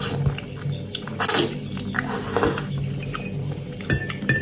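A person eating vegetable ramen: quiet chewing with scattered light clinks of a utensil against a bowl, and one sharper noise about one and a half seconds in.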